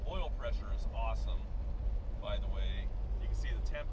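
Steady low rumble inside the cab of a 1973 Ford F100 4x4 under way: its 360 V8 engine, road and wind noise. Voices talk over it twice.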